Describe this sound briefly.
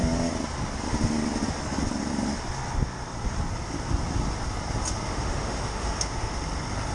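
Enduro motorcycle engine on the rider's own bike, revving up and easing off again and again as it is ridden along a dirt track, over a steady rushing noise.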